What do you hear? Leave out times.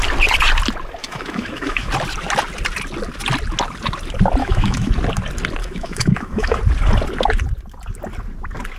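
Water lapping and splashing around a small boat, with scattered knocks and thumps from handling.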